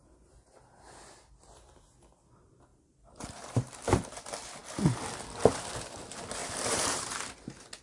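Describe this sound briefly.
Tissue paper rustling and crinkling as a leather knee-high boot is handled and pressed down into its shoebox, with a few dull knocks.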